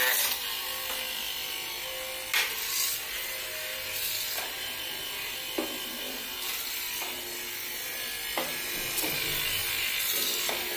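Small DC hobby motor on a soda-can model boat, whirring steadily as it spins a propeller in the water, with a few sharp clicks along the way. A brief loud pitched sound right at the start.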